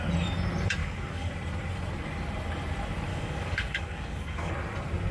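Busy street ambience: a steady low rumble of traffic, with a few short, high clinks or squeaks about half a second in and again near three and a half seconds in.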